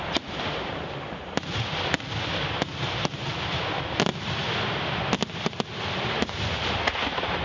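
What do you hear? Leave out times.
Daytime aerial fireworks: a dense barrage of shells bursting overhead, many sharp bangs one after another over a constant crackling din.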